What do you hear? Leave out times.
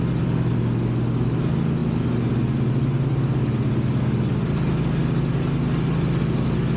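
Lawn mower engine running steadily under load while the yard is cut.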